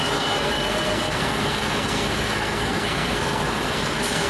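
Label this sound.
machinery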